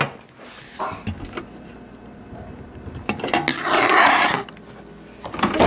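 Plastic clicks and knocks as a GE dishwasher's lower front cover panel is fitted back on, a short scraping rush about four seconds in, then a louder clunk near the end as the dishwasher door is unlatched and pulled open.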